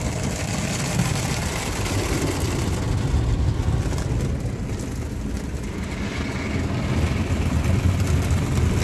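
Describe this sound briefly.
Water jets from a PDQ ProTouch touch-free car wash hitting the car's roof and windows, heard from inside the cabin as a dense hiss over a low rumble.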